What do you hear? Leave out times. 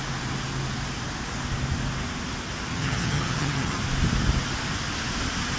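A passenger train's coaches rolling past on wet track in heavy rain: a steady rumble of wheels on rail with a low drone and a few heavier low thumps, over the hiss of falling rain.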